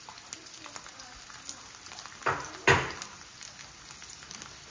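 Peeled garlic cloves frying in oil in a stainless steel pan, a low sizzle scattered with small crackles. Two louder sudden sounds come close together about two and a half seconds in.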